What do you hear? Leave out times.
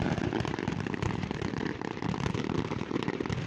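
Aerial fireworks display going off in a dense, continuous barrage of overlapping bangs and crackles.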